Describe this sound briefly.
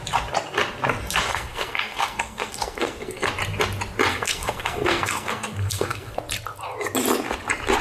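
Close-miked eating sounds: a person chewing and slurping spicy ramen noodles with kimchi. Dense, quick wet clicks and crunches run throughout, with a few longer, louder slurps.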